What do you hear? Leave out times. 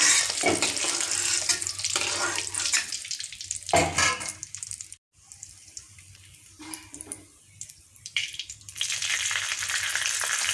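Boiled eggs frying in hot oil in a metal kadai, a steel spatula scraping and knocking against the pan as they are turned.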